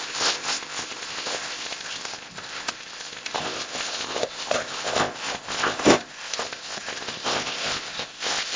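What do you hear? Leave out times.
Plastic bubble wrap crinkling and crackling as it is cut open and pulled apart by hand, in irregular, uneven crackles.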